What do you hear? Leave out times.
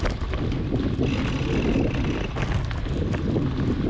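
Wind buffeting an action camera's microphone on a mountain bike ride, over the steady rumble of knobby tyres rolling on a dirt and leaf-covered trail, with frequent short clicks and knocks from the bike over roots and bumps.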